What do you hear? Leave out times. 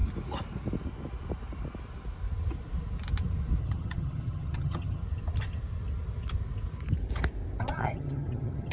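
Low rumble of a car on the move, heard from inside the cabin.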